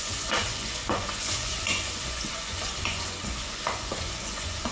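Chopped onions sizzling in olive oil in a stainless steel pot as they begin to fry, stirred with a wooden spoon that knocks and scrapes against the pot about five times.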